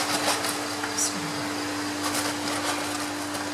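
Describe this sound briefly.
Steady hum and hiss, with a few faint clicks, from a gas stove burner heating a wok of cooking oil before frying.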